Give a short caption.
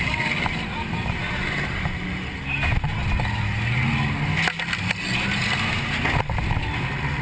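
Demolition derby car's engine heard from inside the cabin, revving up and down, with several sharp bangs of metal-on-metal collisions.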